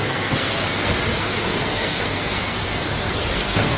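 Steady, even rushing hiss of background noise, with no distinct sounds standing out.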